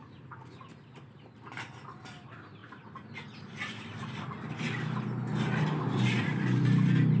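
Chickens clucking, with scattered light taps and scrapes. A low, steady hum builds up over the second half and is the loudest sound near the end.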